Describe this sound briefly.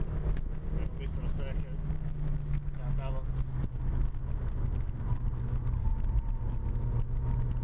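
VW Polo's engine heard from inside the cabin while being driven on a track.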